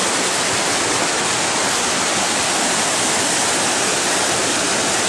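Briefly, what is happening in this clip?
Rushing white water of river rapids, a steady loud noise.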